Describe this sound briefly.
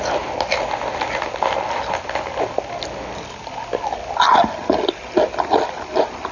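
A person biting and chewing a crunchy snack: scattered soft crunches.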